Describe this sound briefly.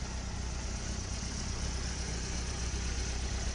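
2001 Yamaha FZ1's inline-four engine idling steadily through a Yoshimura RS-1 aftermarket exhaust, with no revving.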